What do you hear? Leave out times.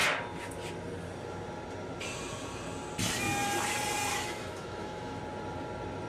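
M7 railcar toilet flushing.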